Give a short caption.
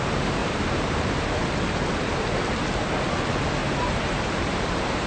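Creek rapids rushing over rocks: a steady, unbroken whitewater noise.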